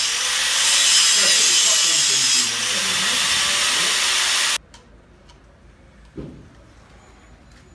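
Handheld angle grinder grinding metal, its whine dipping and recovering as it bites, then cutting off suddenly about five seconds in; it is shaping a replacement clutch lever for the motorcycle. A single light knock follows.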